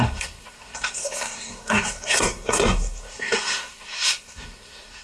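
Knocks and clatter of a metal bowl and camp cookware being picked up and moved about on a wooden bench, about half a dozen, the loudest about two to three seconds in.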